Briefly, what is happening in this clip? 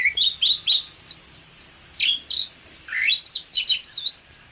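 Chestnut-capped thrush (anis kembang) singing: a fast, varied, almost unbroken stream of high chirps, whistled notes and short trills.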